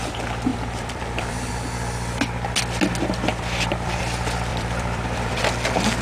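Handling noise from a homemade plastic-pipe potato cannon: a few sharp clicks and knocks, the loudest two close together about three seconds in, with scattered smaller ticks of movement.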